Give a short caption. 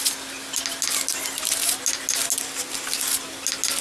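Irregular faint clicks and rustling from a torque wrench being worked on the cam sprocket bolts of an LS V8 as they are torqued down, over a faint steady low hum.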